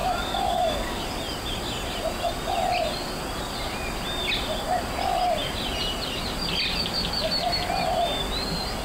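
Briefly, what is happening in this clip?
Several birds calling at once.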